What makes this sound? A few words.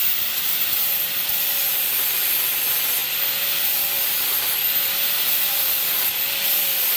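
angle grinder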